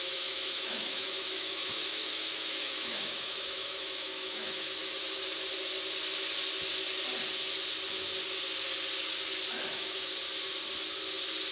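Rented 17-inch floor buffer running with a 40-grit sandpaper head on polished concrete: a steady motor hum under an even hiss.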